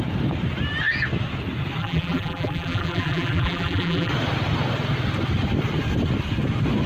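Wind buffeting the microphone of a moving motorcycle, with the bike's engine running underneath. A short high chirp sounds about half a second in.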